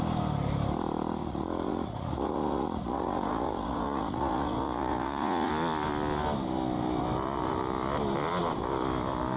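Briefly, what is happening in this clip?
Motocross bike engine revving hard through the gears as it is ridden around a dirt track, its pitch climbing and dropping again and again with each gear change and throttle roll-off.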